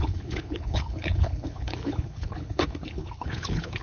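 Dairy calves slurping and lapping from a bucket: irregular wet smacks and clicks.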